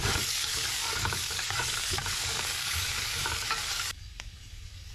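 Pieces of smoked pork and ribs sizzling as they fry in fat in an aluminium cauldron, stirred and scraped with a wooden spatula. About four seconds in the sound drops suddenly to a much quieter hiss with a few sharp clicks.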